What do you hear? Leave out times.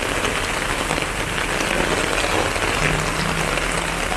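Steady rain falling, a dense hiss made of many small drop hits, holding even throughout.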